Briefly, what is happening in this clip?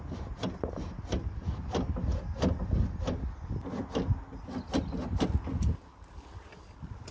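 Irregular small clicks and knocks of hands working the rods and latch inside a Mitsubishi L200 tailgate, over a low rumble.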